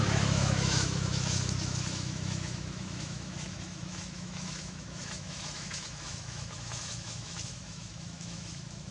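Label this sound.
vehicle engine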